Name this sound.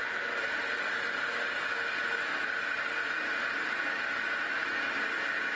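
roller grinder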